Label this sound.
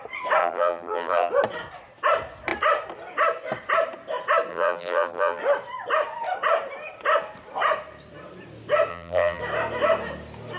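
dog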